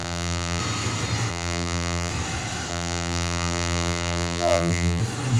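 A steady low droning hum runs under the window, with a short spoken word near the end.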